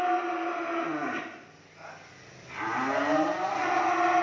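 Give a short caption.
Cattle mooing.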